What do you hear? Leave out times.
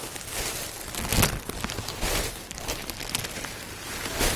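Clear plastic bags crinkling and rustling as they are rummaged through and pulled open, with frequent sharp crackles and several louder snaps.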